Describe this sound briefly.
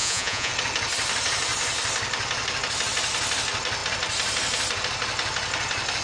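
Ford 3.0-litre V6 idling steadily with a little valve tap.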